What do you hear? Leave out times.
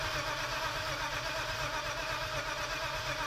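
A few clicks.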